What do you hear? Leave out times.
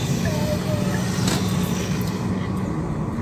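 Steady low road and engine noise of a car driving, heard inside the cabin.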